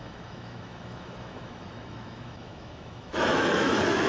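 A quiet, steady hiss with a faint low hum, then, about three seconds in, a loud, steady gas torch flame noise sets in suddenly.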